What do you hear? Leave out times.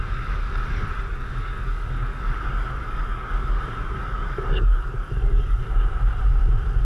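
Airflow buffeting the camera's microphone on a paraglider in flight.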